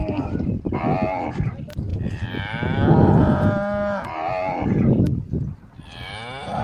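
Cattle mooing: three long moos. A short one comes at the start, a long one about two seconds in lasts some three seconds and falls in pitch at its end, and another begins near the end. A rough low rumble runs underneath.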